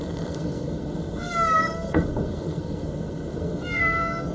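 A domestic cat frightened by a thunderstorm gives two plaintive meows about two seconds apart. A sharp click comes just after the first meow.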